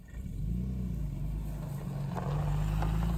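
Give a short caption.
Nissan GQ Patrol 4WD engine running under way through grass, heard close from a camera mounted on the vehicle. After a break the Patrol drives toward the camera on a gravel track.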